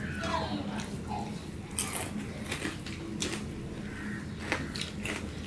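People eating rice and curry with their fingers: quiet chewing and mouth sounds with several short, sharp clicks and smacks of fingers and food against plates.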